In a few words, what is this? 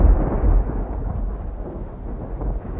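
rumble sound effect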